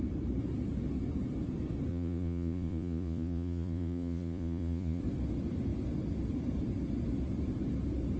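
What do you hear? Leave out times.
Steady loud drone of a small propeller aircraft in flight, heard from inside the passenger cabin: engine and propeller noise mixed with airflow.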